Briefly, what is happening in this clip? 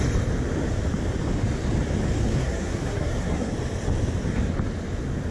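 Sea surf washing against a rocky shore, with wind buffeting the microphone; a few faint ticks come through it.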